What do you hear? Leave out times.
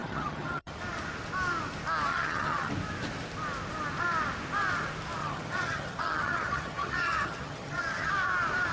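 Crows cawing over and over in quick runs of short, falling calls.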